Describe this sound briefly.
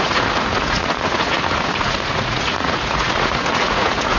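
Steady rain falling, a continuous hiss with many individual drops ticking sharply through it.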